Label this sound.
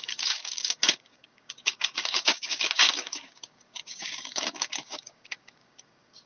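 foil wrapper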